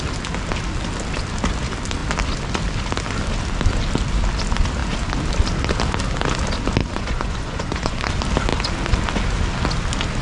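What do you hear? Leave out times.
Steady rain falling on wet stone paving, with many scattered, irregular sharp raindrop taps.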